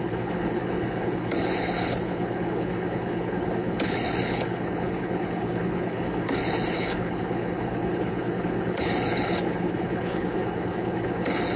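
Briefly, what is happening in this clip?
IBM 5100 computer switched on: its power supply and cooling fan start at once and run with a steady hum.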